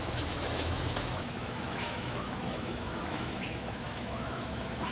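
Outdoor brush ambience: a few faint ticks, then from about a second and a half in a steady high-pitched insect drone over soft background noise.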